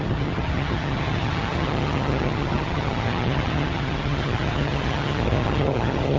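Ocean surf washing in around the shallows, mixed with wind on the microphone: a steady rushing noise with a heavy low rumble.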